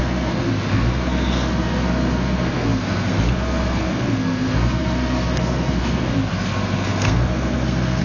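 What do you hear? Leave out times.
Diesel engine of a tracked hydraulic excavator running steadily.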